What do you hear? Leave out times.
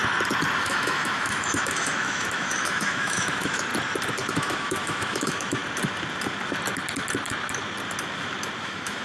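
Computer keyboard being typed on: irregular, uneven key clicks over a faint steady background noise.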